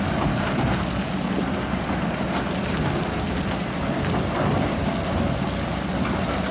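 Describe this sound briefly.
Hitachi hydraulic excavator's diesel engine running steadily while it digs.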